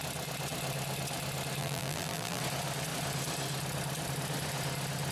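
Ford 800 tractor's four-cylinder engine idling steadily, with a tapping from under the valve cover that the owner puts down to a loose oil line banging on the cover's lid.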